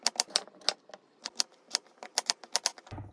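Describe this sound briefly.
Kitchen knife chopping on a wooden cutting board, slicing onion and cutting potato and zucchini into cubes.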